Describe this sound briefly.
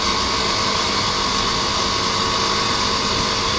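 Motorcycle cruising at a steady speed, its engine note held even under a heavy rush of wind on the handlebar-mounted microphone.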